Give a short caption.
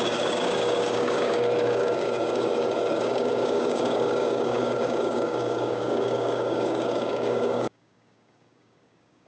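Drill press running and boring a hole through a wooden knife-handle block.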